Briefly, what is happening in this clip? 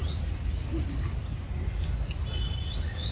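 Outdoor ambience: small birds chirping now and then in short high twitters over a steady low rumble, with a few brief soft knocks.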